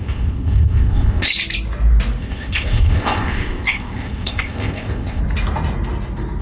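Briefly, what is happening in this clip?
Caged Fischer's lovebirds giving short, high squeaky chirps now and then.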